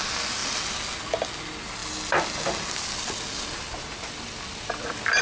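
Steady low sizzle of burgers frying under a covering pot and buns toasting on a Blackstone flat-top griddle. A few light knocks break in, the sharpest about two seconds in, with a brief cluster of clicks near the end.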